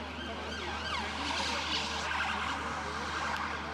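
Emergency vehicle siren in the street, with a falling sweep about a second in, then a wavering wail for a couple of seconds.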